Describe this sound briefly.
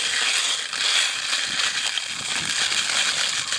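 Coarse salt poured from a bag into a baking dish: a steady dry rush of falling crystals with scattered small clicks as they land on the dish and on the growing bed of salt.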